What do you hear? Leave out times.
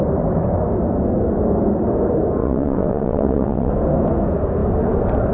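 Lockheed Martin F-35B's Pratt & Whitney F135 engine and lift fan running in STOVL mode as the jet flies slowly with its gear down.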